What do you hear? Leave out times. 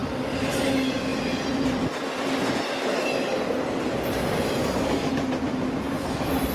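A train rolling past, wheels clattering over the rail joints, with high wheel squeal in short spells. A steady hum runs under it for most of the time.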